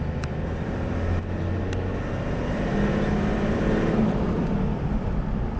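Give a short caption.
Engine and road noise of a moving vehicle, heard from inside the cabin: a steady low hum that grows gradually louder as the vehicle speeds up.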